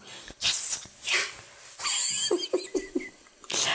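Men laughing in several short, breathy bursts.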